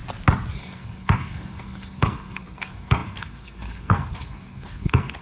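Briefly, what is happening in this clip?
Footsteps walking on pavement.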